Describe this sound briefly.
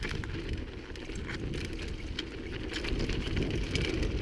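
Mountain bike riding fast down a rough dirt and stone trail: tyres rolling over the loose surface and the bike rattling over bumps, with wind rushing over the camera microphone.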